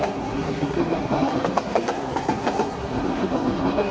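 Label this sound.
train carriages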